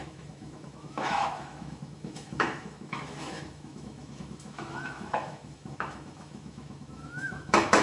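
Steel ladle stirring raw rice through a moist chicken masala in an aluminium pressure cooker: scattered scrapes and clinks of metal on metal, then a quick run of five or six louder knocks near the end.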